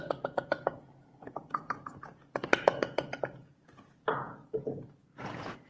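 Metal measuring cup tapped against the rim of a glass mixing bowl to knock the last of the flour out: three runs of quick, light taps, then a few soft rustles.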